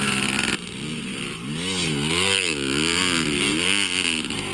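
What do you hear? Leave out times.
Dirt bike engines revving up and down again and again as the bikes accelerate and brake through turns.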